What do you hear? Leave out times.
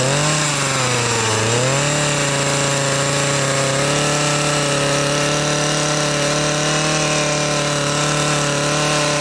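Stihl chainsaw running at high revs while carving into a block of wood.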